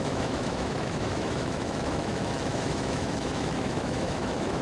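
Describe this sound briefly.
DJI S800 hexacopter's six brushless motors (Tiger MN4014-11 320KV) with 15-inch propellers, heard from the camera riding on the craft, a steady whir mixed with rushing gusty wind noise.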